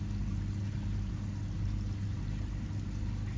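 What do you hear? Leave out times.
Aquarium pump humming steadily, with water trickling and pouring faintly over it.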